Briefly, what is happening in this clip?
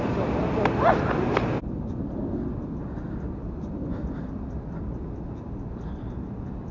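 Steady rushing outdoor noise on a street, with a faint distant voice calling out now and then.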